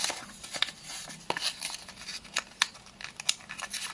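Small handmade paper envelope being unfolded by hand, the paper crinkling with scattered light crackles.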